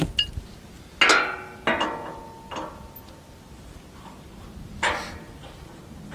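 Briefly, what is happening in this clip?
Irregular metallic clanks and clicks from the steel blade cover and a wrench being worked on a band sawmill head.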